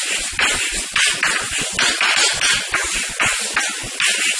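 Chalk on a blackboard: faint, irregular short taps and scratches as equations are written, about three strokes a second.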